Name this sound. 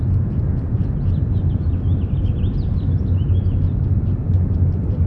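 bird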